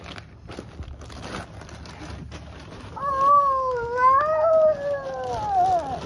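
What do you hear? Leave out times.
Tissue paper and gift wrap rustling and crinkling as a gift box is unpacked.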